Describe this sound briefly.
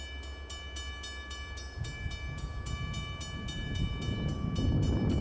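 Diesel locomotives of a Norfolk Southern coal train approaching slowly.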